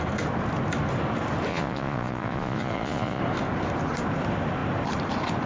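Masking tape being peeled off a molded carbon wing root, with scattered small clicks and crackles of tape and fingertips on the composite. A couple of sharper crackles near the end as the tape comes free.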